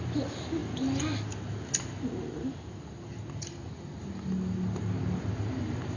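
A plastic rice paddle pressing and scraping crumbly steamed rice-flour dough around an enamel bowl, breaking it into fine crumbs: a quiet, uneven scraping with a couple of light clicks.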